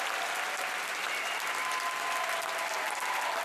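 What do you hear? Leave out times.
Audience applauding steadily: a dense, even mass of hand claps.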